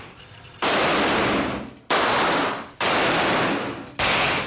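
Five gunshots from a Colt M1911 .45-calibre semi-automatic pistol, about a second apart; each starts suddenly and rings on for most of a second before fading.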